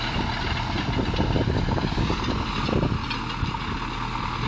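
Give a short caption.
Valtra tractor's diesel engine running steadily under load as it pulls a cultivator across a field. The engine fades as the tractor moves away.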